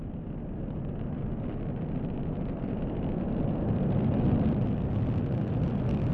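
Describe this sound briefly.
Delta IV Heavy rocket's three RS-68 engines rumbling steadily as it climbs after liftoff, growing louder throughout.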